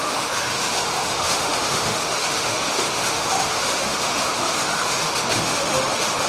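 Heavy rain pouring steadily onto corrugated roofs and a concrete yard, a dense, even hiss that does not let up.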